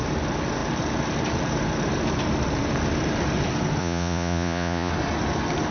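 A car engine idling with a steady rumble.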